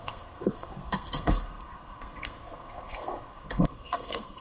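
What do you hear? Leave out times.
Irregular small clicks and a few louder plastic knocks from handling a Kyocera Samurai Z2 film camera while its battery cover is turned with a coin and taken off.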